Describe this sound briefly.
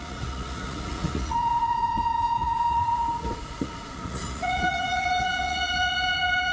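Indian Railways locomotive horns blowing in repeated blasts: a single-pitched horn and a lower, fuller chord horn take turns.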